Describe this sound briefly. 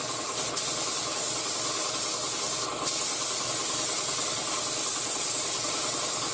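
3M Performance gravity-feed spray gun hissing steadily as clear coat is sprayed onto a bumper, over a steady machine hum.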